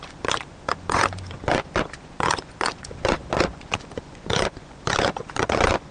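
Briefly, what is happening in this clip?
Mallet striking a chisel over and over, chopping waste out of a half-lap joint in hard maple.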